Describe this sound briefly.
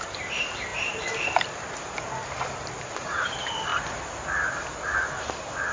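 Rural outdoor ambience.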